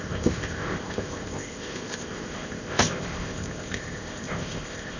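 Fishing boat's engine running steadily, with water and wind noise and a sharp click about three seconds in.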